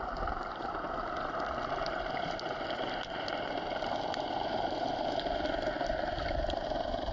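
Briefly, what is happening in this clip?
Underwater sound picked up by a GoPro in its housing below the surface: a steady rushing noise of moving water, with scattered sharp clicks.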